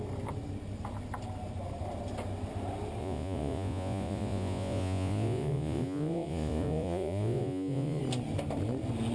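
Euro Rod race car's engine idling, then revved up and down again and again from about three and a half seconds in.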